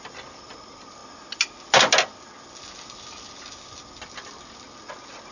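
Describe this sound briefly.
Hand can opener working a tin can of sweet corn on the Jeep's metal tailgate.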